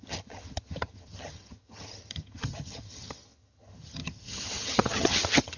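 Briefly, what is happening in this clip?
Soft rustling and light knocks of socked feet pressing car pedals, with sweatpant fabric moving.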